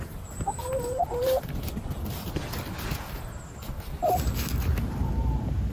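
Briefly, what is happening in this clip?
Americana hen clucking quietly while foraging: a few short clucks.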